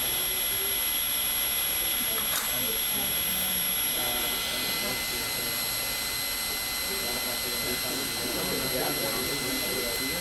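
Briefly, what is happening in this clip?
A steady, loud mechanical hiss with several constant high whines over it, with muffled voices underneath.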